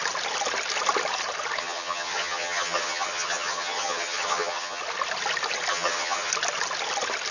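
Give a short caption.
Running water.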